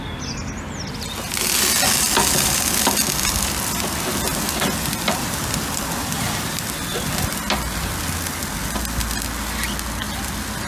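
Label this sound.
grilling chicken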